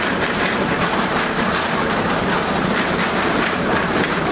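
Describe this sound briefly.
Tram running along the street, heard from inside the car: a steady rumble of wheels on rails with light clicks.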